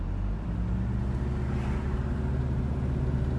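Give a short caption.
Car engine and tyre noise heard from inside the cabin while driving, the engine pitch rising and falling several times as the car speeds up and slows.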